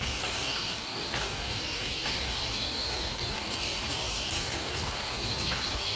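Steady high-pitched insect chirring, with scattered light clicks and taps over it.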